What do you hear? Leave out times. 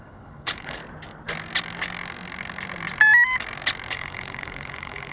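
E-flite Timber RC plane's electric motor and propeller, heard close up from a camera on the plane's belly: after a quiet stretch broken by clicks and short bursts.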